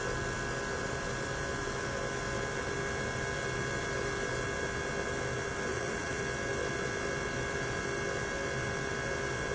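Steady electrical hum with an even hiss and faint constant tones from running ultrasonic cleaning equipment, with no change in level.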